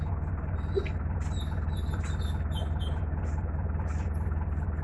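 High-pitched chirps and squeaks, clustered about one and a half to three seconds in, over a steady low motor hum.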